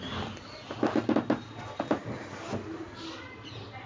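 Spatula scraping and knocking against a metal kadhai while stirring poha: a quick cluster of knocks about a second in, then a few single taps.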